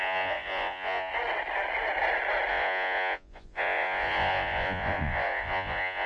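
Baofeng UV-5R handheld receiving the AO-91 amateur radio satellite's FM downlink on 145.960 MHz through its stock antenna: loud hiss of static with faint wavering traces of signal in it. The hiss cuts out briefly about three and a half seconds in, and low rumbles come in near the end.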